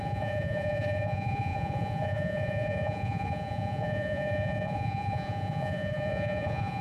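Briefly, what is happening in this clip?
Level-crossing warning bell sounding a steady alternating two-tone chime, high and low notes taking turns at an even pace: the signal that the crossing is closed for an approaching train.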